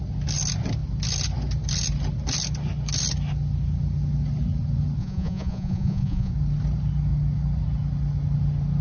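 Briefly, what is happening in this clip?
Hand tools working the 10 mm mounting bolt of an oil catch can bracket: scattered metallic clicks and knocks.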